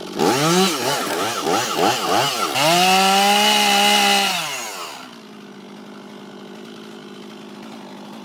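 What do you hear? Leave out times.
A large Stihl two-stroke chainsaw cuts through the trunk of a big tree.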